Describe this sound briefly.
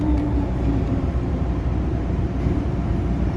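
Interior running noise of an MTR Island Line M-Train under way: a steady rumble of wheels on track.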